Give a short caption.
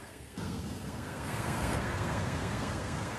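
Ocean surf washing onto a beach, a steady rush of waves.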